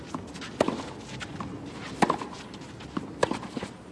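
Tennis ball struck back and forth in a rally on a clay court: three sharp racquet hits about a second and a half apart, with players' footsteps on the clay between them.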